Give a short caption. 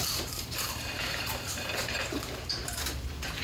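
Scattered light crackles and clicks of spicy rolled corn chips being picked off plates and crunched.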